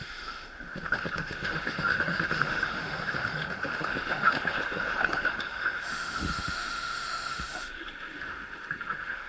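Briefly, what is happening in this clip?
Scuba diver breathing through a regulator, heard through a GoPro's underwater housing.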